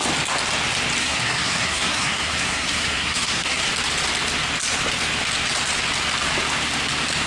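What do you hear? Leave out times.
Model railroad freight cars rolling past on the track: a steady patter of many small wheels clicking over rail joints, over a low steady hum.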